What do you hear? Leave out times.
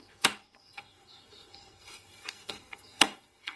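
Flathead screwdriver prying at a plastic retaining clip that holds the fan shroud to the radiator: scattered clicks and scrapes of metal on plastic, with a few sharp knocks.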